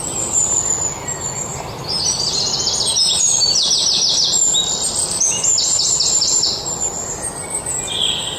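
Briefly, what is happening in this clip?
Forest ambience of many birds chirping and singing, with a couple of fast trills, over a soft steady rush.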